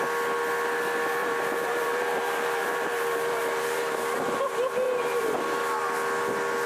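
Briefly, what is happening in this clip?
Motorboat engine running steadily at cruising speed, with water rushing and spraying past the hull.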